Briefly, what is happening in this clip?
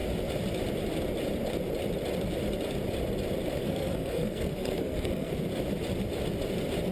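Steam locomotive SZ 33 037, a 2-10-0, running at speed: a loud, steady rumble of the running gear and train noise picked up right against the locomotive's side.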